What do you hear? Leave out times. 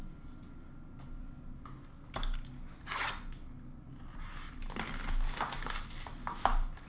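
Trading card packs being torn open by hand: wrappers tearing and crinkling.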